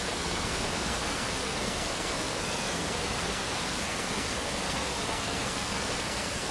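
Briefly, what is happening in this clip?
Waterfall pouring over a low stone dam, with water rushing over rocky riffles below: a steady, even rush.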